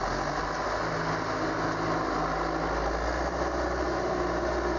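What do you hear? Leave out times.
John Deere 2850 tractor's four-cylinder diesel engine running under load, its note rising and falling again and again as the tractor drives back and forth over the grass, packing the silage pit.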